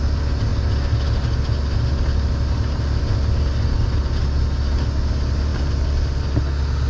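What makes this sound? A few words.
boat engine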